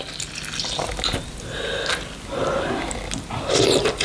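Soft, wet eating sounds of sauce-soaked king crab meat being handled and chewed, with a sharp click about a second in and a louder bite into the crab near the end.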